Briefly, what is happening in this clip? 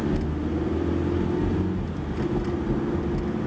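A car pulls away from a stop and drives steadily, heard from inside the car.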